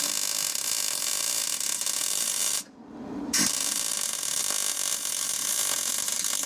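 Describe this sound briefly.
Electric arc welding on steel bodywork.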